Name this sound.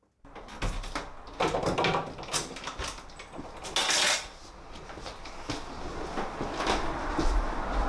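household clatter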